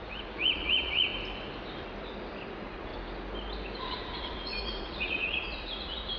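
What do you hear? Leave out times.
European robin singing.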